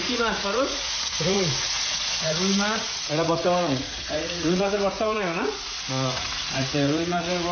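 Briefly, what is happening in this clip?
Food sizzling as it fries in a wok on a gas stove, stirred with a metal spatula, with voices talking over it.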